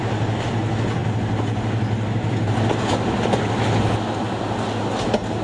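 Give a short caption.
Diesel locomotive engine running under power, heard from a carriage window of the train it is hauling, over rushing air and rail noise.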